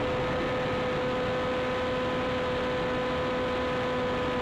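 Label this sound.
aircraft engine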